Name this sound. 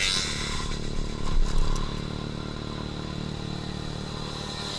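scooter engine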